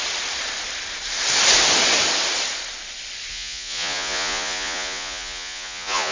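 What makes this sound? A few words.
water splashing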